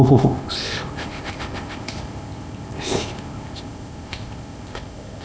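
Noodles being slurped and eaten: small wet clicks of chewing, a short slurp a little past halfway and a longer slurp near the end. A brief hummed voice sound right at the start is the loudest thing.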